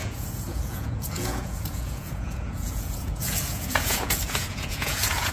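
A square sheet of paper being handled and folded: soft rustling and crinkling, with a cluster of sharper crease sounds from about three and a half seconds in.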